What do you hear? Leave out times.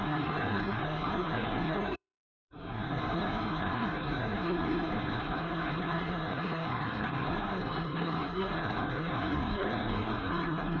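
CFMoto 650MT's parallel-twin engine running under way at a steady cruise, its pitch drifting gently lower and higher with the throttle, over a steady rush of wind and road noise.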